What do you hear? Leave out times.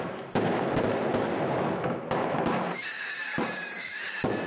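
Fireworks going off in a rapid string of sharp bangs and cracks.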